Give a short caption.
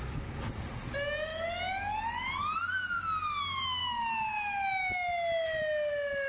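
A fire engine's engine rumbles.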